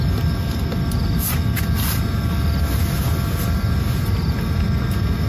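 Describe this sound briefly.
Crickets and other night insects chirping steadily over a low, even rumble, with a few soft clicks.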